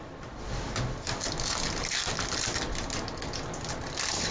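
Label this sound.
card pack wrapper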